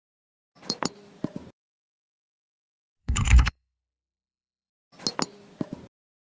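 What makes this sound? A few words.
mouse click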